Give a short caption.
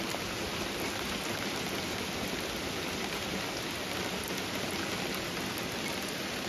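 Torrential rain falling steadily: an even hiss with many small sharp drop ticks, and three brief low bumps.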